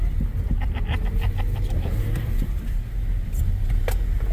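Cabin noise of a BMW iX M60 electric SUV driving hard on a wet autocross course: a steady low rumble from tyres and road, with scattered light clicks and a faint whine.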